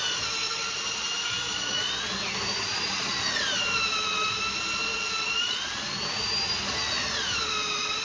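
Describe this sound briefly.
Corded electric drill with a long bit boring into a solid hardwood slab.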